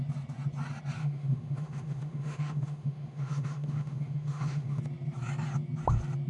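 Brauberg marker's felt tip scratching across black paper in a run of short strokes. About six seconds in, a single short plop.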